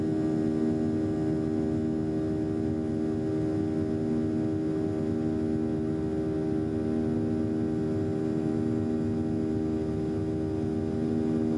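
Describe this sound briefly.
Jet airliner's engines running during the climb after takeoff, heard inside the cabin as a steady hum with several held tones over a rush of noise.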